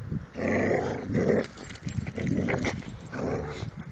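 Border collie growling in play as it bites and tugs at its leash, in several rough bursts.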